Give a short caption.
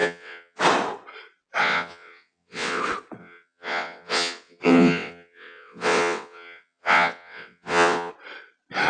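A man breathing hard from exertion during a bodyweight exercise.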